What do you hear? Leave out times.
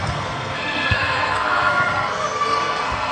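Volleyball in play: dull thumps of the ball being struck and hitting the floor, several times, over spectators' voices and calls.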